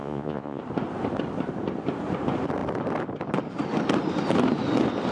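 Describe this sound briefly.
Fireworks popping and crackling in a quick irregular patter over a steady rushing noise.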